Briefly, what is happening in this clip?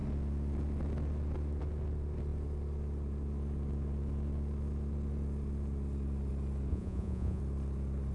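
Yamaha FJR1300's inline-four engine running steadily under way.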